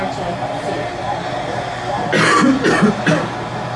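A person coughs in a short run of three or four quick coughs, starting a little past halfway, over a low murmur of room sound.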